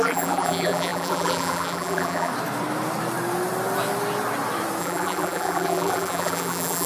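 Audi sedan engines running at low speed as the cars creep past close by. The engine note rises slowly in pitch twice over a steady background of traffic noise.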